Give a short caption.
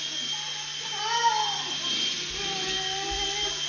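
Century UK Nano CX micro coaxial RC helicopter's small electric motors and rotors whining steadily in flight.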